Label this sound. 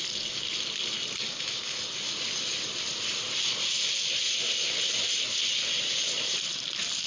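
frying bacon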